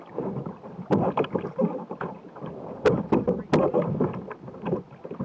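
Water sloshing against the plastic hull of a Jackson Cuda 14 sit-on-top kayak as a swimmer hauls himself aboard after a capsize. There is a hard knock on the hull about a second in, and a quick run of four sharp knocks about three seconds in, which are the loudest sounds.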